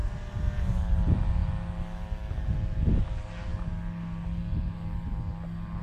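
String trimmer engine running at a steady pitch in the background, a constant drone. Low buffeting rumble on the microphone, with a few louder thumps.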